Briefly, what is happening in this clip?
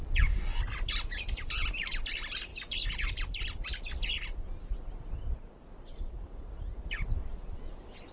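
Wild birds calling.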